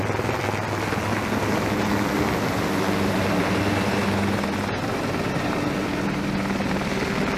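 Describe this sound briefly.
AH-1Z Viper attack helicopter running.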